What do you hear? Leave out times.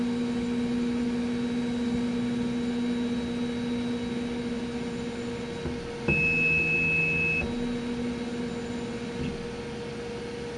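Dremel DigiLab 3D45 3D printer running its automatic bed-leveling check: the motors moving the build platform and print head whine in steady tones that change pitch in steps as the axes change speed.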